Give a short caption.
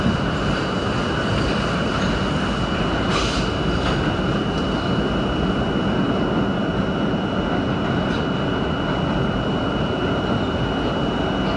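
R32 New York City subway train running at speed through a tunnel, heard from inside the car as a loud, steady rumble and rattle.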